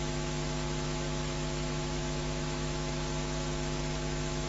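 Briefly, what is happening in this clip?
Steady electrical mains hum with a constant hiss underneath, unchanging throughout: an idle audio feed with nothing else to be heard.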